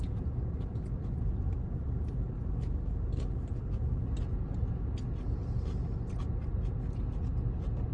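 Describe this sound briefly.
Close-up chewing and mouth clicks of someone eating stir-fried vegetables, with small taps of wooden chopsticks, over a steady low hum.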